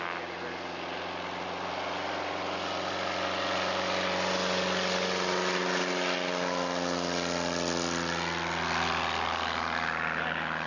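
Single-engine propeller plane on its takeoff run, its engine growing louder as it comes past and then dropping in pitch as it goes away, loudest about five and a half to six and a half seconds in.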